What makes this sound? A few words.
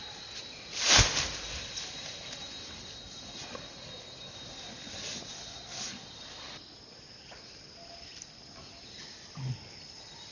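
hoe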